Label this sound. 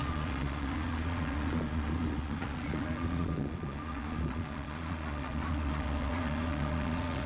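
excavator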